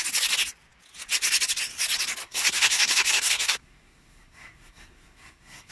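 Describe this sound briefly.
Hand sanding the steel of a hatchet head with a strip of sandpaper worked inside the eye, a rapid rasping in long runs of back-and-forth strokes broken by short pauses.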